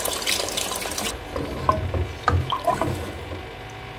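Water poured in a stream into a pot of potatoes and peas in masala, splashing, stopping suddenly about a second in. Then a wooden spoon stirs the watery curry with small clicks, and there is a sharp knock near the end.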